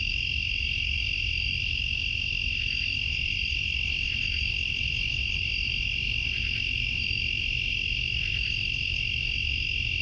great horned owls, insect drone
fostex fr2le, at3032 omni
NJ, USA, 14 July 2008, ~00:00